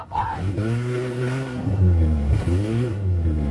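Off-road buggy's engine revved hard twice, its pitch climbing, dipping and climbing again, as it strains under load to climb out of a muddy rut while being hauled on a tow rope.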